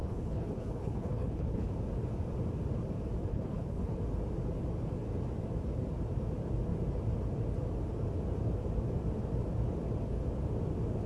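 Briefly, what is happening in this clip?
Steady low drone of an airliner's jet engines and rushing airflow, heard inside the passenger cabin.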